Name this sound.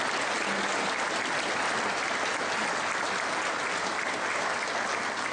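audience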